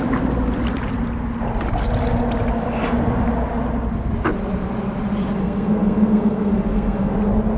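Motorboat engine running steadily, a low hum whose pitch drops slightly about halfway through, over a low rumble.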